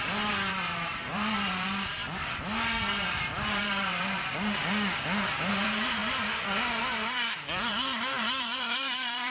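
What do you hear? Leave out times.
Big-bore two-stroke petrol engine of a large-scale RC car revving up and down again and again as the throttle is worked.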